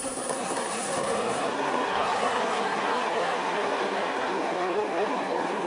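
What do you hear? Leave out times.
Passenger train coaches rolling past close by, a steady rolling rumble of wheels on rail.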